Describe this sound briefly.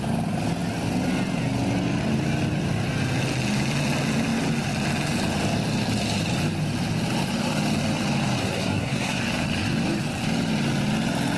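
Several demolition derby car engines revving up and down together, their pitches rising and falling, with a few short knocks of cars hitting one another.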